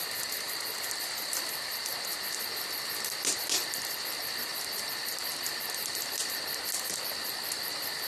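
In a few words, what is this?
trill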